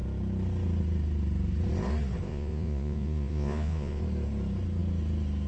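BMW R1200GS Adventure's 1170 cc liquid-cooled boxer flat-twin idling just after a start-up, blipped twice, about two and four seconds in, with the revs rising and falling back each time. The sound cuts off suddenly near the end.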